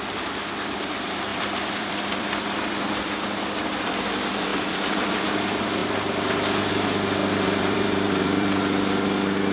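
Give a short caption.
Bayliner 192 Cuddy's MerCruiser 3.0-litre four-cylinder sterndrive running at planing speed, a steady engine drone growing louder as the boat passes.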